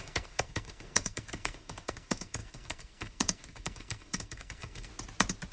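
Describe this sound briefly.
Typing on a computer keyboard.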